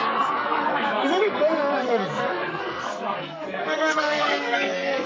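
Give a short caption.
Many people talking at once: loud, overlapping chatter of a crowd of voices.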